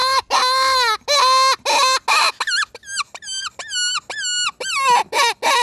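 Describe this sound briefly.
Hand-blown predator call sounding a prey distress sequence.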